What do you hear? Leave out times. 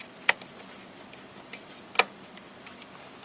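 Small metal clicks and taps of a screwdriver working on a hard drive's metal optical-bay caddy and its screws.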